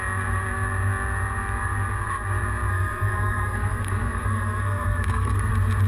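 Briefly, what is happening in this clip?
Peugeot 106 rally car's engine heard from inside the cabin at full stage speed, the revs climbing through long pulls and dropping back at gear changes over a heavy low rumble of drivetrain and road noise.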